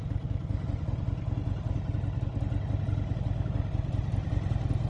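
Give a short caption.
Buell XB12S Lightning's air-cooled 1203 cc V-twin running at idle.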